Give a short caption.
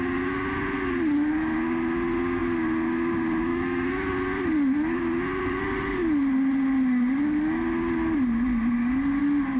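Mini sprint car's motorcycle engine running hard, heard from on board.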